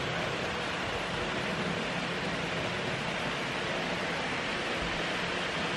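HO and N gauge model trains running around the layout: a steady rolling whirr of metal wheels on track with a faint motor hum underneath.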